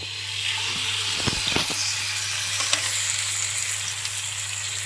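Marinated lamb sizzling on a hot ribbed grill pan as it is laid down. The sizzle starts about half a second in and then holds steady, with a few knocks of the tongs against the pan around one and a half seconds in.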